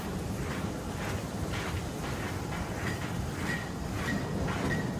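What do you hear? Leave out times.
Automatic flatbed die-cutting machine for card and corrugated board running.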